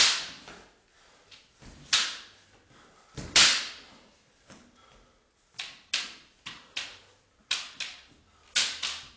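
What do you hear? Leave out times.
Wooden practice swords clacking together in sparring.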